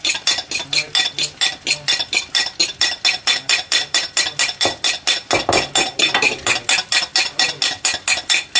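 A metal fork beating egg whites to a foam in a ceramic plate, the tines clinking against the plate in a fast, steady rhythm of about five strokes a second.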